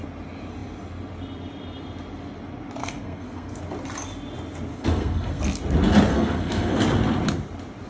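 A steady low room hum with a few faint clicks. About four and a half seconds in, a louder noisy rumble close to the microphone lasts about two and a half seconds, then stops fairly sharply.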